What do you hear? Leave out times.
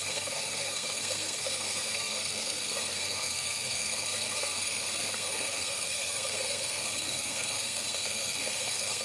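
Borewell drilling rig drilling, a loud steady mechanical din with a strong hiss and high whine. Water and slurry are blown out at the borehole mouth.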